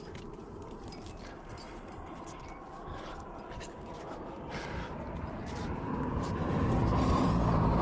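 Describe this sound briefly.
A car passing on the road.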